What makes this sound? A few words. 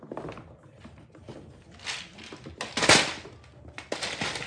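plastic bottle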